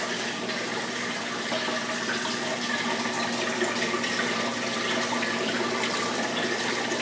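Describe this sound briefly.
Steady running and splashing water of an aquarium's circulation, with a faint steady hum from its pump.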